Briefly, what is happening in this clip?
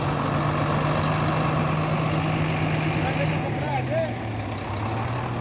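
Diesel engine of a Hyundai crane lorry idling steadily.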